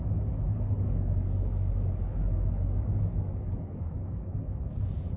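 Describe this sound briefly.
Steady low rumble of a Daihatsu Taft kei car driving along at road speed, its engine and tyre noise heard from inside the cabin.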